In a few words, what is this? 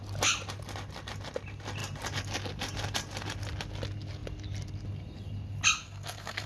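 dog eating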